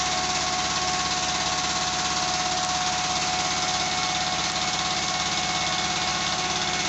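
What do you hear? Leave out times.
A 25 HP Petter-type diesel engine running steadily at full speed, belt-driving a small atta chakki flour mill. It gives a fast, even engine beat under a steady high whine.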